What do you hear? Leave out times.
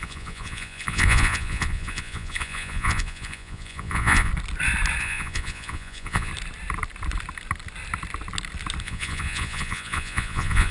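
Bicycle ridden fast over a snowy forest singletrack: continuous tyre and frame rattle full of small clicks, with a few sharp knocks from hard bumps.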